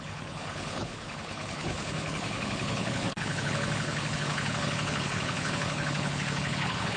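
Single-cylinder diesel engine of a walk-behind two-wheel tractor running steadily as it pulls a trailer through floodwater, with water splashing from its wheels.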